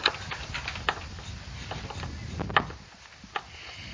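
Hand screwdriver turning a screw into a pontoon anchor mount bracket: irregular sharp clicks from the driver and screw, a fraction of a second to about a second apart, with a brief higher scraping sound near the end.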